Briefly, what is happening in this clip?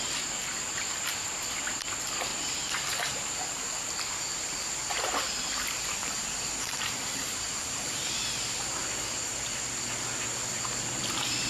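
A steady high-pitched drone of insects, with irregular bursts of splashing and scrabbling from a dog digging in shallow water and mud.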